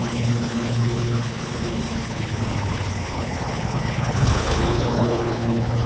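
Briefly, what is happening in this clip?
Small gas engines of landscaping equipment running steadily, a stand-on mower and backpack leaf blowers, over a rushing air noise.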